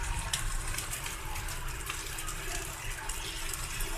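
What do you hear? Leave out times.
Egg-and-flour batter sizzling in oil on a hot tawa: a steady hiss with fine crackling pops.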